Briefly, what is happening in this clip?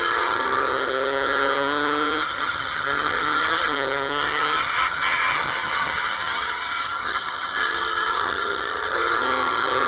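Small Fichtel & Sachs two-stroke moped engine heard from on board, revving up again and again.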